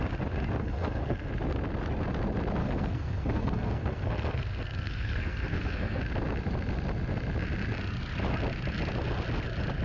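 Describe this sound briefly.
Wind rushing loudly over the microphone of a camera on a moving motorcycle, with the bike's engine running underneath.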